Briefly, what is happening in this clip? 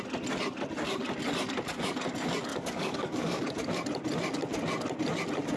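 Old 20 HP stationary diesel engine running steadily, with a fast, even mechanical clatter from its moving parts.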